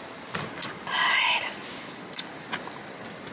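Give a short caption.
Steady high-pitched drone of forest insects.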